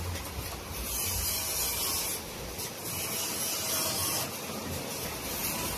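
Dry rubbing and scraping in several bursts of about a second each, from hands and an Allen key working the screws on the head of a 4D56 VE-type diesel injection pump, with a low hum underneath.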